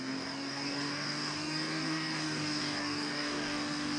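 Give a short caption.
Off-road competition vehicle hauling itself up a steep bank on its winch.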